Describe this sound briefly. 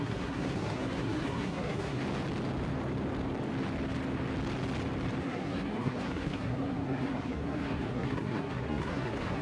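Bajaj Pulsar 220 motorcycle's single-cylinder engine holding a steady cruising speed, with a steady hum, under heavy wind noise on the handlebar-mounted phone's microphone.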